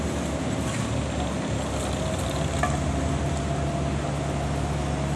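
Mobile crane's engine running steadily under load as it hoists a heavy tower-crane section: a continuous low hum with a broad hiss over it.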